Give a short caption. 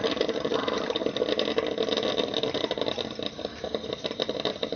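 Tefal Perfecta CM4428 drip coffee maker brewing.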